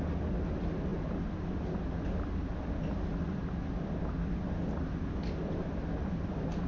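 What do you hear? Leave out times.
Steady drone of a paint booth's air-handling fans, over which the hiss of a spray gun's compressed air starts and stops as the trigger is pulled and released in passes.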